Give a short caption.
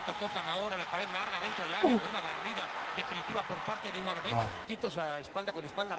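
A football commentator's voice talking continuously from the match broadcast, fairly quiet.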